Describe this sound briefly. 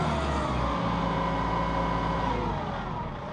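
2015 Massey Ferguson 1759 compact tractor's diesel engine idling quietly.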